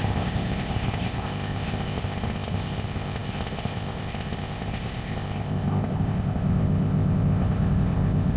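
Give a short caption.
Engine-driven circular sawmill running with a steady drone.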